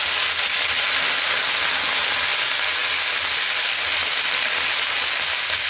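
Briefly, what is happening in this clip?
Shredded cabbage and carrots sizzling as they are stir-fried in a metal wok, with a spatula tossing them and a few sharp clicks of it against the pan.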